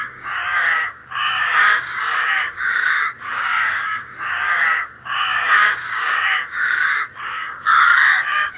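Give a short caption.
A flock of crows cawing continuously, many short calls overlapping.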